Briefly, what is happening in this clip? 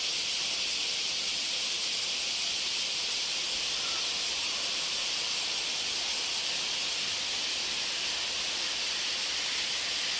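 A dense chorus of summer cicadas: a steady, high, sizzling hiss that neither rises nor falls.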